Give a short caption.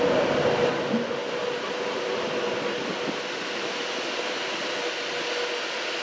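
Virgin Trains Class 390 Pendolino electric train moving past along the platform: a steady hum with one held tone over a haze of rolling noise.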